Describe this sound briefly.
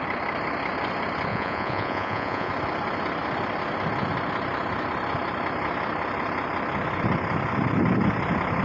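Steady drone of an idling vehicle engine.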